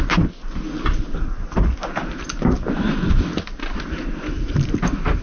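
Scattered knocks, scrapes and scuffs of feet clambering over rock on a cave floor, irregular and faint.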